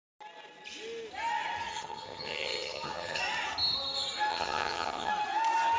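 Live sound of an indoor basketball game, starting about half a second in: a basketball bouncing on the court amid players' voices, in a large echoing hall.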